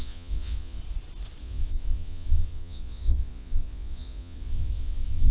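Outdoor ambience: wind rumbling on the microphone, louder near the end, with short high chirps repeating about once a second.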